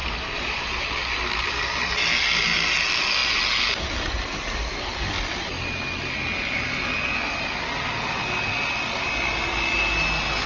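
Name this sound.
sander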